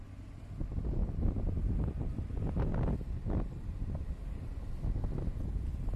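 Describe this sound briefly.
Motorcycle ride through city traffic: a steady low rumble of engine and road noise, with wind buffeting the microphone.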